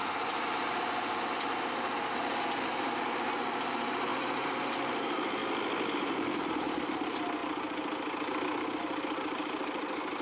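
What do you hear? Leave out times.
Diesel engine of a Belarus MTZ-952 tractor running steadily as it pulls a potato planter, growing louder as it comes closer.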